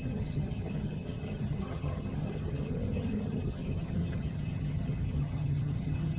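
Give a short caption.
Steady, high-pitched chorus of crickets or similar insects.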